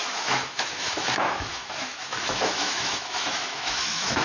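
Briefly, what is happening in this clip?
Plastic wrapping rustling and cardboard box flaps scraping as a wrapped countertop oven is pulled out of its box.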